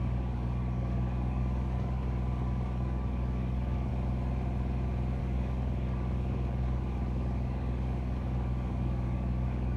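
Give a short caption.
Engine running steadily: an even, deep drone with little change in level throughout.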